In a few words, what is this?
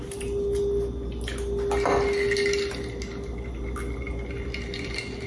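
utensils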